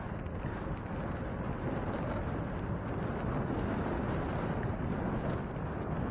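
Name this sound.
wind noise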